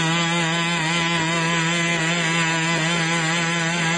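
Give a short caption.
Boston Dynamics BigDog quadruped robot's small two-stroke engine, which drives its hydraulic pump, running with a steady drone as the robot walks, its pitch wavering slightly.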